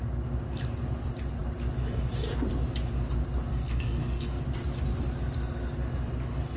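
Eating sounds from Shin Ramyun instant noodles: chewing, soft slurps, and scattered light clicks of a fork and spoon against the cups. Under them runs a steady low hum.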